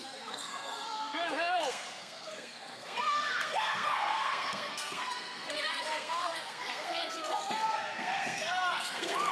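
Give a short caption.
Live basketball play in a reverberant gym: a ball bouncing on the hardwood floor, short sneaker squeaks and spectators shouting.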